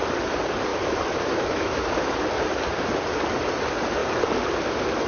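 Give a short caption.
Flowing water of a stream, a steady even wash of sound that never changes.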